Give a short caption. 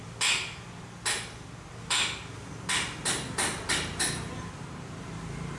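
Hammer blows on a building site.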